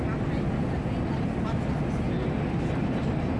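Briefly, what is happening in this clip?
Low, steady running noise inside a moving train carriage, with a few faint clicks.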